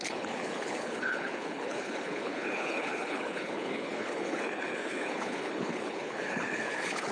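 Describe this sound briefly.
Steady outdoor harbour ambience: a wash of water and wind noise.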